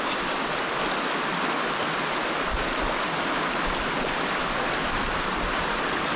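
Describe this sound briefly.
A steady rushing noise with a few faint ticks.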